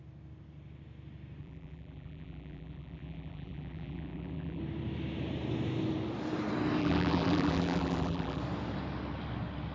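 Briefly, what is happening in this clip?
Heritage rail motor 402's twin 6-71 diesel engines heard from a distance as the railcar approaches, a steady low engine drone under a haze of noise.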